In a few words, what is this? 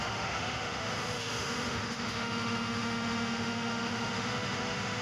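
dump truck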